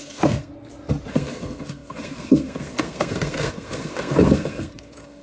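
Handling noise from unpacking vacuum parts out of a cardboard box: a few scattered knocks and scrapes of parts and hands against the cardboard, the sharpest about two seconds in, with a short scuffle shortly before the end.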